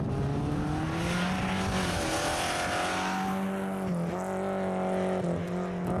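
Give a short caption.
Rally car engine at high revs under hard acceleration, its pitch climbing and dropping again and again through gear changes. Tyre and gravel noise runs under it, and in two stretches the engine note fades behind that noise.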